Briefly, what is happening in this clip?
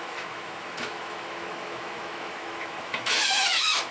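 A pine seat slat pushed and slid along a wooden chair frame.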